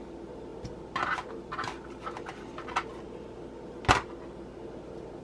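Scattered taps and knocks from a kitchen knife and raw chicken tenders being handled on a plastic cutting board, the sharpest knock about three and a half seconds in, over a steady low hum.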